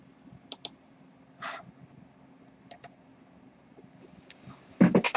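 Computer mouse clicks: a few scattered single clicks, then a quick run of louder clicks near the end, over a faint steady hum.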